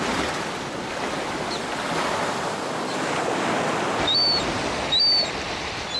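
Ocean surf and wind as a steady wash of noise, with two short high seabird calls about halfway through and a fainter one near the end. A brief falling whoosh at the very start.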